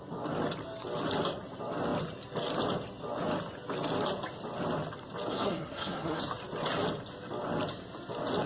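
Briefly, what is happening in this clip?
GE Super Capacity top-load washing machine agitating a heavy load of clothes in soapy water.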